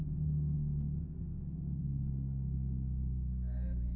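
Car engine and road noise heard inside the moving car's cabin: a steady low hum whose pitch drops a little just over a second in.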